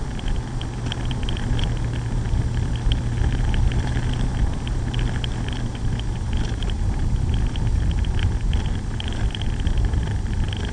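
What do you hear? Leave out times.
Motorcycle engine running steadily at low road speed, heard from on board with wind noise on the microphone. A light, rapid ticking runs over the low rumble.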